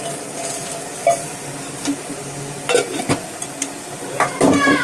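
A spoon stirring wheat-flour halwa in a kadhai over a faint sizzle of ghee, with scattered scrapes and clinks of metal against the pan and the loudest clatter near the end.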